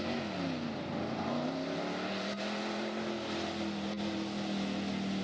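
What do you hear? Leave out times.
Early Ford Bronco mud-bog truck's engine pulling steadily under load through mud.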